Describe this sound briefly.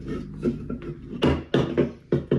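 Fork and spoon clinking and scraping against a plate while eating.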